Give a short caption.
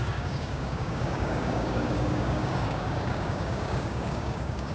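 Street traffic.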